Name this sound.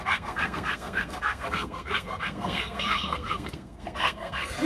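dog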